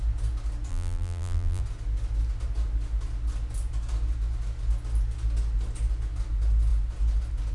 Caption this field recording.
some rain drain well with small hole, little microphones inside